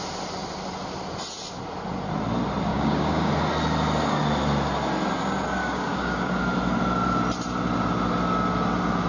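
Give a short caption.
ScotRail Class 158 Express Sprinter diesel multiple unit running at the platform.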